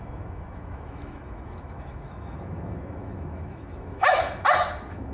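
Dog barking twice, two sharp barks about half a second apart.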